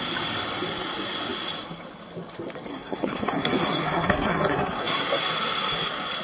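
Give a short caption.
Scuba diver breathing through a regulator underwater, picked up by a GoPro in its housing.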